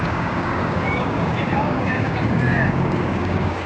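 City street ambience: steady road traffic, with the rumble of a vehicle swelling past about a second or two in, and scattered voices of people around.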